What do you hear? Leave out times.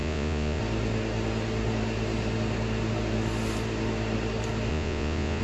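Steady low electrical hum of room background noise, made of several constant tones with a light hiss over it and no distinct knocks or scrapes.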